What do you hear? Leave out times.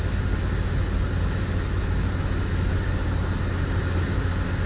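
Steady low drone of engine and tyre noise heard inside a car cruising at motorway speed.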